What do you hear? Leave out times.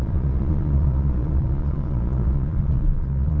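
Jeep Avenger with its 1.2 turbo three-cylinder petrol engine driving, a steady low rumble of engine and road noise.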